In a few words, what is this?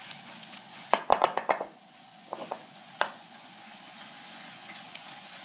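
frying pan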